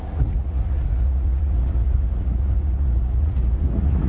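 Motor cruiser's engine running steadily, a continuous low rumble heard from inside the enclosed wheelhouse.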